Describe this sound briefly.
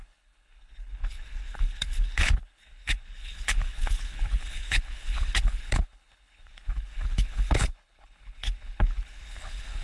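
Close handling noise of clothing and a backpack rubbing against the camera, with many irregular sharp clicks and knocks from buckles and climbing gear, over a steady low rumble on the microphone.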